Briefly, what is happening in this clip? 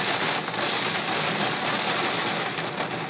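Strong gusting wind with heavy rain: a steady rushing hiss that swells and eases.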